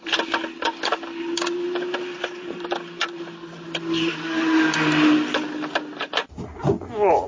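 Scattered sharp clicks and knocks of hard parts as tight shift solenoids are wiggled out of a ZF6HP26 six-speed automatic transmission's valve body, over a faint steady hum.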